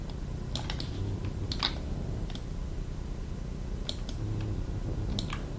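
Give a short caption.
Computer mouse and keyboard clicks: about a dozen short, sharp clicks in irregular clusters, over a low steady hum.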